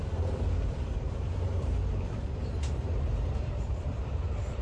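Bus driving at highway speed, heard from inside the front of the cabin: a loud, steady low rumble of engine and road noise.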